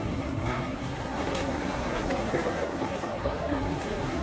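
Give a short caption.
Passenger train rolling slowly through a station, heard from on board, its wheels clicking over the rail joints.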